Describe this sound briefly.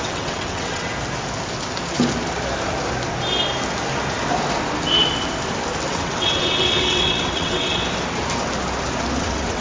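Steady rain-like patter of dripping water, with a few short high-pitched chirps now and then.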